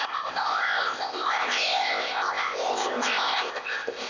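Several excited, high-pitched voices talking and shouting over one another in a commotion, with no clear words.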